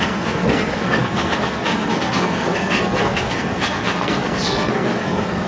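Two small puppies playing chase on carpet: scuffling paws and many short, irregular clicks, with panting.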